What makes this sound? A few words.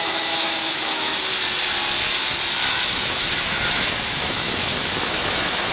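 table saw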